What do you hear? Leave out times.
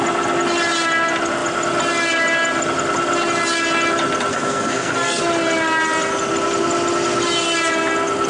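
A 3-row drainer and scrubber fiber-processing machine running, its rotating rollers giving a steady whine made of several pitches that waver together in a regular repeating cycle.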